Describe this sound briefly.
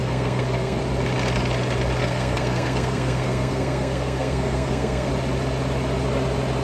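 JCB 16C-1 mini excavator's diesel engine running at a steady speed while the hydraulics slew the upper structure around.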